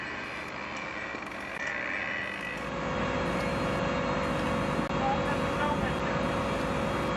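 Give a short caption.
A steady noisy background.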